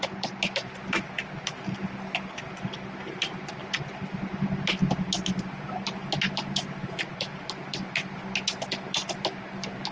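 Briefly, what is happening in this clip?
Typing on a computer keyboard: irregular runs of keystroke clicks with short pauses, over a steady low hum.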